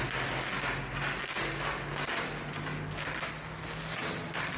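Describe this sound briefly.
Hands rubbing, pressing and patting a large inflated latex balloon.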